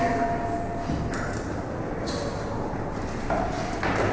八事 名古屋 CSquare 鐘
20 June 2010, 20:22